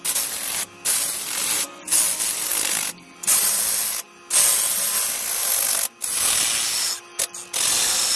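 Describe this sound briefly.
Bowl gouge cutting the outside of a spinning sapele bowl blank on a wood lathe: a dry, hissing scrape of wood being shaved, which stops and starts many times, over the lathe motor's steady hum.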